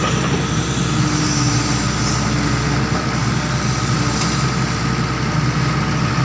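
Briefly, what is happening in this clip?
Doosan hydraulic excavator's diesel engine running steadily under load, with its pitch rising and falling several times as the boom and bucket dig and dump soil.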